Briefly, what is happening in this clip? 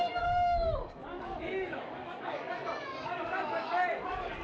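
Several voices shouting and calling out over one another on the sideline of a youth football match.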